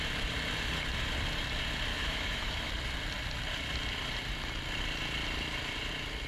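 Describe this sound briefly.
Yamaha dirt bike's engine running steadily under way, heard close from the rider's seat with wind noise.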